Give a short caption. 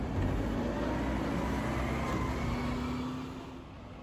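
Mack LEU garbage truck with a McNeilus Contender front-loader body working on route. Its diesel engine revs up several times, with repeated clanks and bangs of metal and air-brake hisses.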